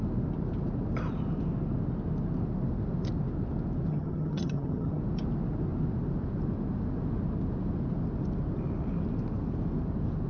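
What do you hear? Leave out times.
Steady low roar of a jet airliner's cabin in flight. Scattered small clicks and crinkles come from food being handled and eaten.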